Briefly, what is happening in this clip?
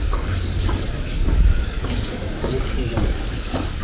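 Birds calling.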